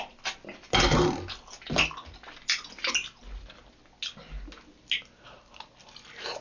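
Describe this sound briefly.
Close-miked chewing of sweet and sour pork (tangsuyuk): wet mouth smacks and chews with many short, sharp clicks at an irregular pace.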